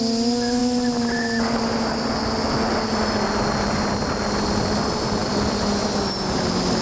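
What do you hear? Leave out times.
Micro H-frame FPV quadcopter's electric motors and propellers heard from its onboard camera.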